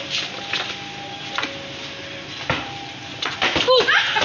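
A person's voice calling out briefly about three and a half seconds in, over a quiet background with a few scattered sharp knocks.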